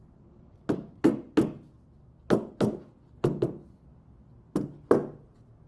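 About nine sharp wooden knocks in small groups of two or three, as plywood workbench parts are knocked together at a joint during glue-up.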